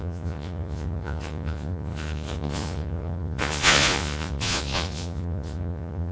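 Rabbits moving about a playpen: scattered light taps and scrabbles of paws and claws on foam mats and wooden hideouts, with a louder rustling scuffle about three and a half seconds in, over a steady low room hum.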